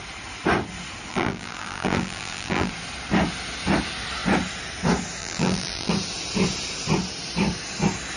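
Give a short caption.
GWR Manor-class 4-6-0 steam locomotive 7822 Foxcote Manor pulling away with a train.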